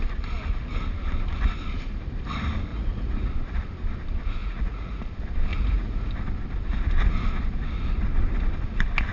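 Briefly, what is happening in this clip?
Mountain bike rolling over a dirt forest trail, heard from a camera on the bike or rider: a steady low rumble of wind on the microphone and tyres, with the bike rattling and a few sharp knocks over bumps.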